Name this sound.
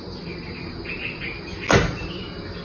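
mouse trap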